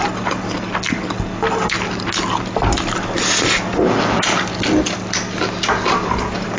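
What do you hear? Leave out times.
Close-miked eating: chewing, with many short clicks and taps of chopsticks, a ladle and a spoon against metal pans and a small bowl as soft tofu stew is scooped up, over a faint steady low hum.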